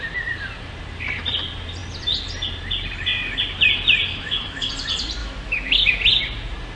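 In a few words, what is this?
brown thrasher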